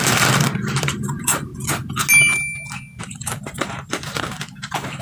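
Thin clear plastic bag crinkling and crackling as it is handled and opened, many short crackles. A single bright bell-like ding rings about one and a half seconds in, lasting under a second.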